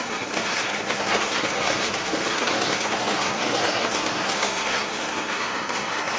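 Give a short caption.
Hornby O gauge clockwork No. 2 Special tank locomotive running on tinplate track, with its wound-up clockwork motor whirring and its metal wheels and train rattling over the rails in a continuous clatter.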